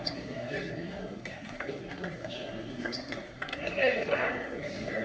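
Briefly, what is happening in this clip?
Table tennis balls ticking off paddles and tables in quick irregular clicks across a large hall, over the indistinct chatter of players.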